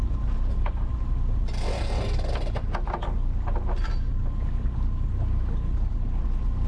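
Outboard motor running in gear with a steady low rumble, holding the boat up on the trailer bunks. Over it come sharp metal clicks and, about one and a half seconds in, a second-long scraping rattle as the winch hook and strap are handled at the bow.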